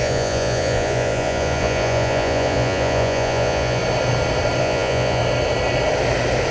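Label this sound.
heat gun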